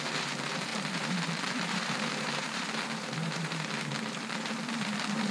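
Hailstorm: hail pattering steadily on a surface, a dense run of small impacts.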